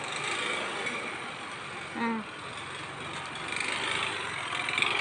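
Steady background noise of passing motor vehicles, swelling a little in the last second and a half, with one brief pitched sound about two seconds in.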